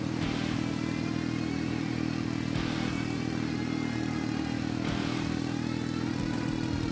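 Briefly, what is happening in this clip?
ATV engine running steadily while riding.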